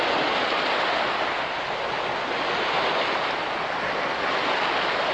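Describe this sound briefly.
Gentle waves washing on a shore.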